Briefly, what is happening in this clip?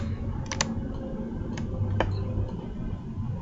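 A man quietly puffing on a tobacco pipe.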